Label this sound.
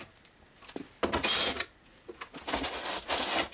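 cordless drill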